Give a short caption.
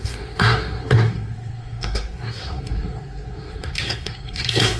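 Handling noise from unboxing a small appliance: paper and plastic packaging rustling and crinkling, with scattered sharp clicks and knocks as plastic parts and a cable are picked up and set down on a table.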